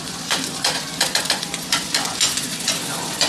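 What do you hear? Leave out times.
Potato pancakes (latkes) frying in oil in a pan with a steady sizzle. Many sharp clicks and scrapes of a metal spoon against the pan and the batter bowl run through it.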